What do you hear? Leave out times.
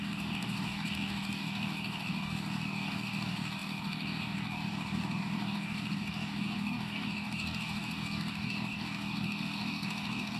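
John Deere 4020 tractor engine running steadily while it pulls an HX15 batwing rotary mower through pasture grass, with a steady high hiss over the engine drone.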